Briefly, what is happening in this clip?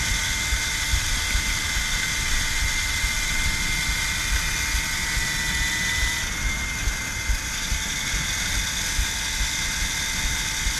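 Electric-converted Babetta moped's brushless outrunner motor whining steadily at cruising speed, over low wind rumble on the helmet camera's microphone.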